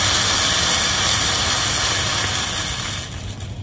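The last few burning fireworks lances hissing steadily, the hiss dying away about three seconds in as they burn out.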